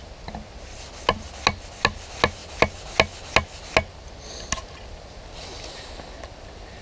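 Wooden baton striking the spine of a Delta Whiskey Farnhawk knife eight times in a steady rhythm, about three blows a second, driving the blade into a branch, followed by one lighter knock.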